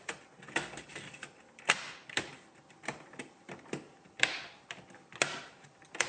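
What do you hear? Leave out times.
Irregular plastic clicks and knocks of a car radio being screwed into the dashboard and its trim panel pressed back into place.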